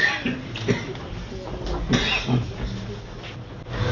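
Audience members coughing and clearing their throats a few times in a hall. The first cough, right at the start, is the loudest, and smaller ones follow about one and two seconds in.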